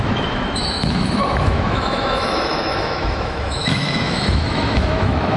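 Basketball bouncing on a hardwood gym floor during play, irregular thuds, with high-pitched squeaks from players' sneakers.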